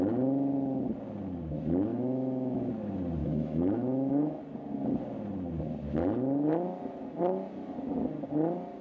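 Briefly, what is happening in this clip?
2008 Infiniti G37 coupe's 3.7-litre V6 through a Motordyne E370 cat-back exhaust, free-revving in park.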